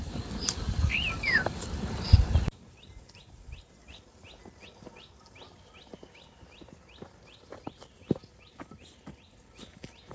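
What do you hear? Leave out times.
Footsteps on a dry dirt path.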